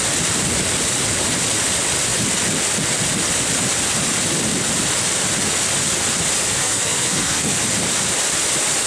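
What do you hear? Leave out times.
Muddy water pouring over a concrete dam spillway: a steady, loud rushing hiss.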